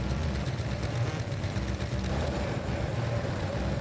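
Harley-Davidson police motorcycle V-twin engine running with a steady low rumble; a steadier engine note comes in about halfway through.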